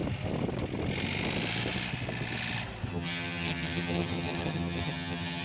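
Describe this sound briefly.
Yanmar three-cylinder diesel engine of a small tracked utility carrier running at a steady speed.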